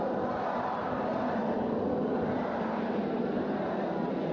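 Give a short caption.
A large group of voices reciting a Quran verse together in unison, blending into a dense, steady roar.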